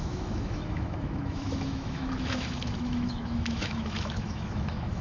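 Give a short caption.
A boat's motor drones on the river.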